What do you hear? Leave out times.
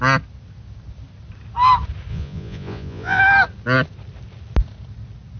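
African geese honking: about ten short honks, often in pairs, a few of them longer and drawn out.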